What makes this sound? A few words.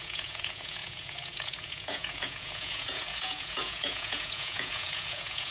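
frying food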